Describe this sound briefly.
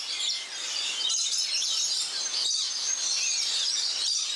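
A dense chorus of many birds chirping and calling high-pitched, steady throughout.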